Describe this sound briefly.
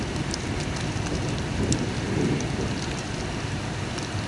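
Steady rain with thunder.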